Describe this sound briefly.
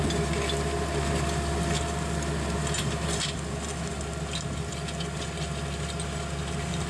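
Farm tractor's diesel engine running steadily under load while pulling a mounted precision maize drill at work.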